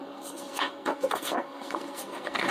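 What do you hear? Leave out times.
Paper dollar bills and a clear plastic binder pocket being handled: soft rustling and crinkling.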